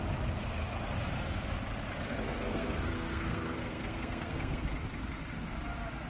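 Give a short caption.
Street traffic: the engines of jeepneys and cars running close by, a steady low rumble.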